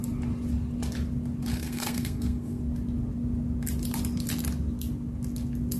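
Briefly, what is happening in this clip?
Crinkling of the toy ornithopter's printed wings and irregular small clicks of its plastic frame parts as it is handled and put together by hand.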